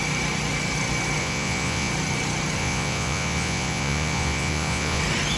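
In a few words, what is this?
traffic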